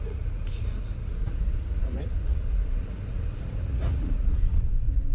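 Double-decker bus engine and road rumble heard from inside on the upper deck, a steady low drone that grows louder about four and a half seconds in.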